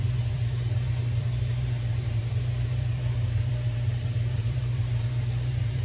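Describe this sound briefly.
A steady low hum with an even hiss over it, unchanging throughout, from a running motor or appliance in the room.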